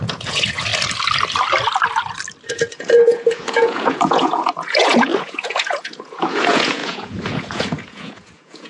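Water pouring and splashing in several short spells, with a few clicks and knocks in between.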